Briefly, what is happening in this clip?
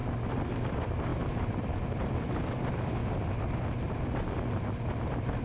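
Motorcycle engine running at a steady cruising speed, a constant low drone, with wind rushing over the microphone.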